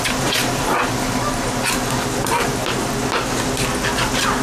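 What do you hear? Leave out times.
Metal knife blade tapping and scraping against a plastic cutting board and a metal frame as fish-cake paste is spread and cut: irregular sharp clicks and clacks over a steady low machine hum.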